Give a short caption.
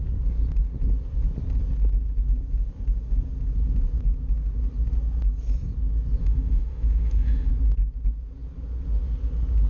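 Steady low rumble of wind buffeting the microphone of an action camera moving along on handlebars, mixed with wheels rolling over pavement and passing car traffic.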